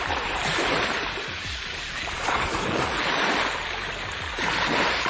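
Small sea waves washing against a rocky shore, coming in surges, with wind rumbling on the microphone.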